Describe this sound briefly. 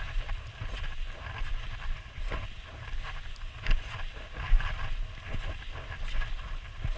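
Skis sliding and hissing through deep snow, with irregular knocks and scrapes from the skis and poles, picked up by a body-worn action camera along with a low wind rumble on its microphone.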